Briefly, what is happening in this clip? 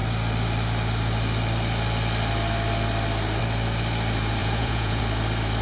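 Tata Hitachi EX70 excavator's diesel engine running steadily as it digs, with a handful of sharp knocks from the digging now and then.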